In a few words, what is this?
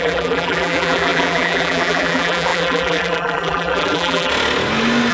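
telehandler engine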